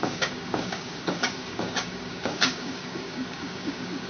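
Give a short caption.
Chinese cleaver chopping fresh coconut meat into strips on a plastic cutting board.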